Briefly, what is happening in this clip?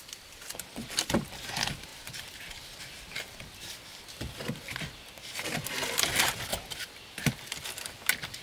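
Hands working with dry leaves, sticks and soil: irregular rustling and crinkling with scattered sharp clicks and knocks.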